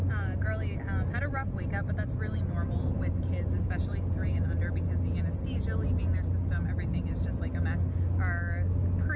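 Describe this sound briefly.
A woman talking inside a car cabin, over a steady low hum from the car.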